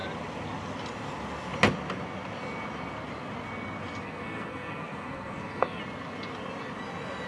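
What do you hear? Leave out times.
Steady vehicle noise and splashing water as a pickup truck hauls a pontoon boat on its trailer up a boat ramp.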